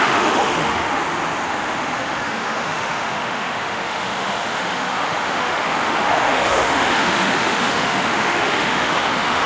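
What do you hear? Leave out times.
Busy highway traffic, cars and trucks passing one after another close by, a continuous rush of tyre and engine noise that swells several times as nearer vehicles go by.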